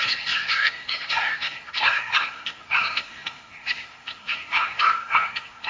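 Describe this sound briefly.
Several guinea fowl calling from a rooftop.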